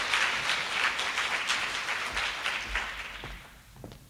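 Audience applauding, the clapping dying away about three and a half seconds in, leaving a few faint knocks.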